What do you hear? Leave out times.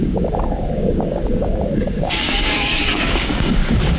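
Riding noise of a gravel bike on a wet, sandy dirt track, picked up by a bike-mounted camera: a low rumble of tyres and wind on the microphone, with scattered small ticks and rattles.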